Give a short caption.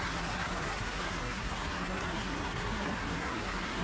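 Steady rush of river water, with a low rumble underneath and a few faint ticks.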